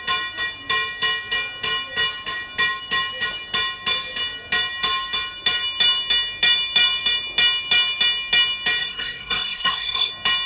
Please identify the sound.
Sound effects > Objects / House appliances
Artisan hammers Bronze, Marrakesh, Morocco. Recorded with a phone.